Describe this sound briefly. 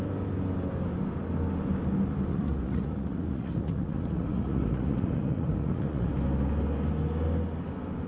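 Volvo XC60 D4's 2.0-litre four-cylinder twin-turbo diesel heard from inside the cabin while driving, with tyre and road noise.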